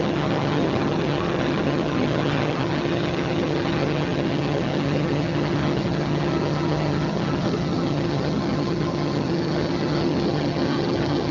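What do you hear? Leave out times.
Embraer E-Jet regional airliner's twin turbofan engines running as it rolls along the runway: a loud, steady rush with a thin high whine on top.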